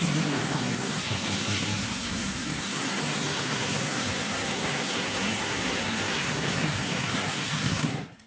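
Power drill running steadily under load for about eight seconds, cutting a hole in the drywall ceiling, then stopping, with a short burst of sound near the end.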